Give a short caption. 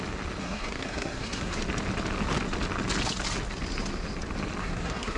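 Mountain bike riding fast down a wet dirt trail: steady wind buffeting on the GoPro's microphone and tyres rolling on the dirt, with constant rattling and clicking from the bike over rough ground and now and then a louder hiss.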